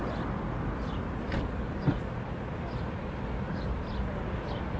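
Steady outdoor background noise with short high bird chirps several times over it, and a single brief knock about two seconds in.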